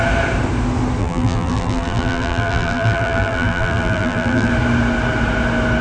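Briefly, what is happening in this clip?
Sotetsu 12000 series electric train heard from inside a passenger car while under way: a constant rumble of wheels on rail, with the inverter and traction motors giving steady high-pitched tones and a fainter tone that rises in pitch as the train gathers speed.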